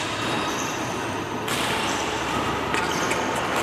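Indoor badminton hall ambience: a steady noisy background with a few short high squeaks, like shoes on the court, and faint knocks from play.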